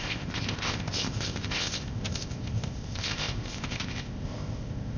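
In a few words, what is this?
book pages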